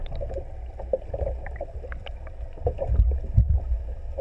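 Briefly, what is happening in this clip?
Muffled underwater sound from a submerged camera: a low rumble of water moving against the housing, with scattered knocks and clicks.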